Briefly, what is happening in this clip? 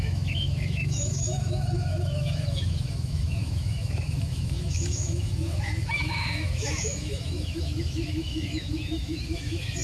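Chickens.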